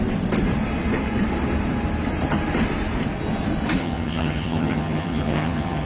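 Intercity passenger train coaches rolling slowly past: a steady rumble of the wheels on the track, broken by irregular sharp clicks and knocks.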